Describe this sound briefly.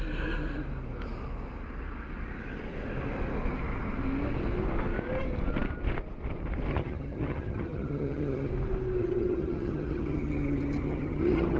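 Zero DSR-X electric motorcycle under way: the electric drive's whine glides up and down in pitch with speed over a steady rush of wind on the microphone, with a few sharp knocks in between.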